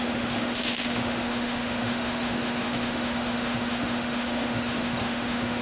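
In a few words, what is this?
spray paint can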